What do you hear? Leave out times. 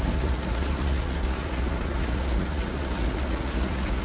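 Car driving through heavy rain, heard from inside.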